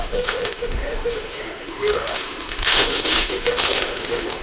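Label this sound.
card pack wrapper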